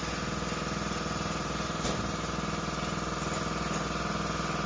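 Motor-driven shop machine running with a steady hum: a low pulsing drone under a thin high whine. One short click about two seconds in.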